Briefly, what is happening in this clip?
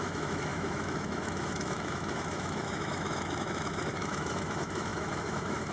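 The twin Pratt & Whitney R-2800 radial engines of a Grumman F7F Tigercat idling steadily after start-up.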